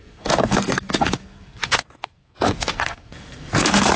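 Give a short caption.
A car tyre crushing one object after another.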